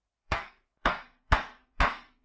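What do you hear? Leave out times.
Mallet blows on a wood chisel driven upright into a block of wood.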